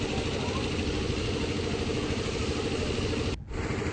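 Engine-driven water pump running steadily, driving a hose jet that sprays water to wash flood silt off the steps, with a hiss of spray over the engine's hum. The sound drops out briefly near the end.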